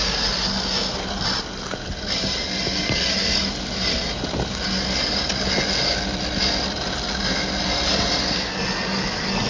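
Axial SCX10 III Gladiator RC crawler's electric motor and geared drivetrain whirring steadily, with a few sharp clicks.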